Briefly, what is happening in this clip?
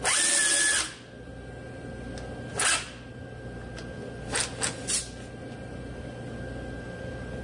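Pneumatic air ratchet running in the bolts of the front axle's intermediate-shaft housing in a series of bursts.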